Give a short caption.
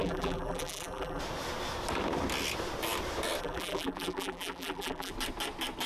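Ratcheting wrench clicking on a hinge bolt being loosened.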